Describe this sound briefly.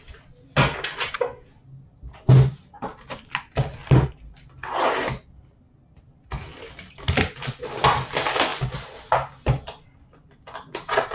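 Hockey trading cards and their cardboard and plastic packaging being handled.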